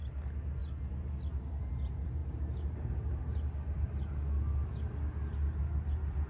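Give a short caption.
Outdoor ambience: a low wind rumble on the microphone, footsteps crunching on gravel in an even walking rhythm, and birds chirping.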